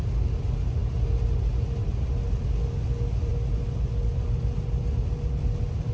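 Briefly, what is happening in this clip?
Steady diesel engine drone and road noise inside a tractor-trailer's cab while driving on a wet highway, with a faint steady hum above the rumble.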